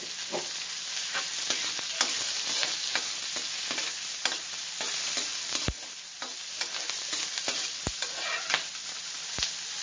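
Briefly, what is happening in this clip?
Garlic, onion and red pepper sizzling in oil in an aluminium wok, with a metal spatula scraping and clicking against the pan as they are stirred.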